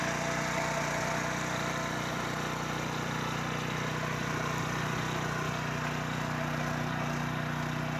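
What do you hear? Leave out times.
The 9 HP single-cylinder four-stroke air-cooled petrol engine of an RI 740 power weeder running steadily while its rotary tines till hard soil.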